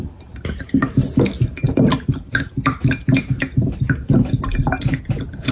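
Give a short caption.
A spoon stirring liquid in a small glass tumbler: irregular light clinks and taps against the glass, with small sloshing and dripping liquid sounds.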